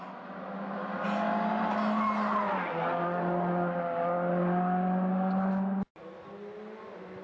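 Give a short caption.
Rally cars' engines at high revs through a bend, the engine note gliding and stepping as the cars brake and change gear; several separate passes joined by abrupt cuts, the last one quieter and further off.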